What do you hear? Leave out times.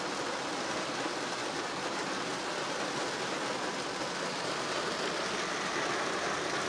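Heavy rain falling on a car's roof and windshield, heard from inside the car as a steady, even hiss.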